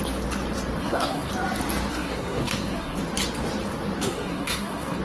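People eating rice meal by hand: wet mouth smacks and chewing clicks at irregular intervals, about one or two a second, over a faint steady low hum.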